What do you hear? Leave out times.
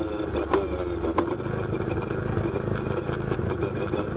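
ATV engine running while riding, its pitch rising and falling with the throttle, with scattered knocks and rattles.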